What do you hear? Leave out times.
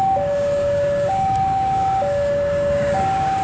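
Railway level-crossing warning alarm sounding a steady two-tone high-low signal.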